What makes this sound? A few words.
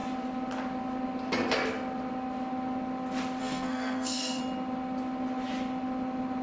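MIG welder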